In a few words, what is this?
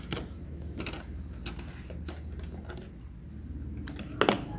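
sewing machine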